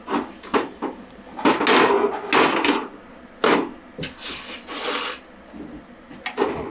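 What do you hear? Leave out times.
Copper pan and metal tools being handled on a gas stove during hand tinning: irregular knocks, clinks and scrapes of metal on metal.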